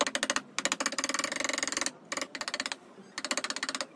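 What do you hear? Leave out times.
Steel Stanley bench chisel chopping and levering waste wood out of a notch in a clamped hardwood post: rapid, even clicking taps in about six short bursts, with brief pauses between.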